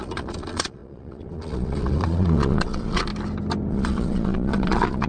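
Brown wrapping paper around a banana-leaf food packet rustling and crinkling as it is unfolded by hand, in irregular crackles. About two seconds in, a steady low engine hum comes up and holds under it.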